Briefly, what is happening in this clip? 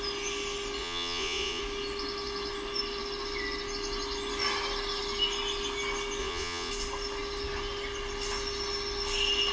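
A steady hum throughout, with scattered short high chirps over it and a few soft knocks.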